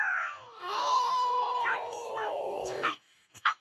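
A boy's voice wailing without words: a cry that falls in pitch, then a long held high note that cuts off abruptly about three seconds in.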